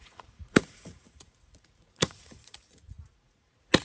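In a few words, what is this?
axe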